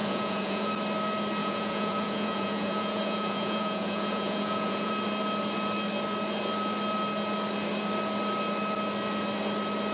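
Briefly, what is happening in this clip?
Steady machinery drone on the ramp beside a parked jet airliner at its gate: a constant low hum under a steady high whine, with no change in pitch or level.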